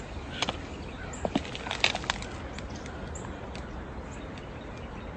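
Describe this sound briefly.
Outdoor ambience of birds chirping now and then in short high calls over a steady low rumble.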